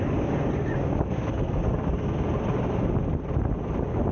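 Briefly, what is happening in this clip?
Wind rushing over the microphone of a racing kart's onboard camera at speed, loud and steady, with the kart's engine running underneath.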